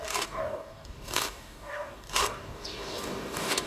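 Hand auger boring lengthwise into a pine branch: scraping cuts of the steel bit in the wood, one about every second as the auger is turned.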